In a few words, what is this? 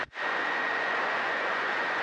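CB radio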